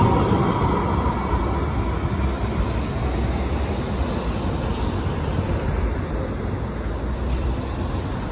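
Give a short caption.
Modern low-floor electric tram running past on its track.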